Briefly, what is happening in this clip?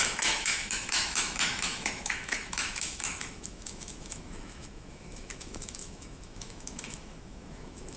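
Fingertip rubbing and scraping cream in a man's navel.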